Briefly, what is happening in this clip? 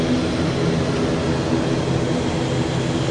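Steady hum inside a jet airliner's cockpit on the ground: engines and air systems running.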